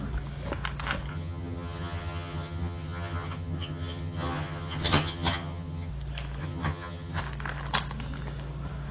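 A kitten crunching dry kibble: small irregular crunches and clicks as it chews, with a few louder ones about halfway through, over a steady low hum.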